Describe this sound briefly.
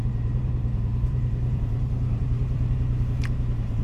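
A fishing boat's engine running at a steady low drone.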